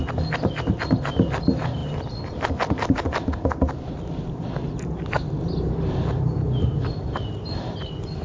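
Gloved hands pressing and smoothing raw minced meat around a metal skewer: soft, sticky smacking and clicking, dense in the first half and sparser later. Faint repeated high two-note chirps run alongside.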